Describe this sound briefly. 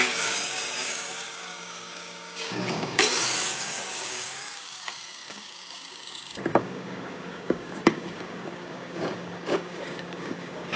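Tools working a wooden drawer box: a long run of sharp, separate knocks from a hammer tapping the wooden bottom panel into place and from nail-gun shots.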